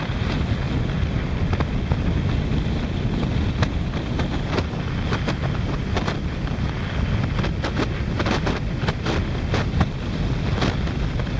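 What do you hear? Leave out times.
Wind rushing over the microphone of a camera on a moving motorcycle at road speed. It is a steady dense low rumble with frequent crackling gusts of buffeting.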